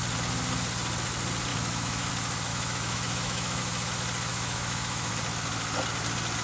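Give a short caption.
Garden tractor engine running steadily while it powers a homemade hydraulic backhoe through its digging cycle, with a few faint clicks.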